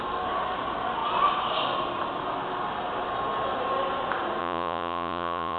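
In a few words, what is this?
room ambience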